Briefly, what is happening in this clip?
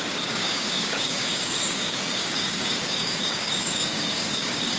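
Insects chirping, faint.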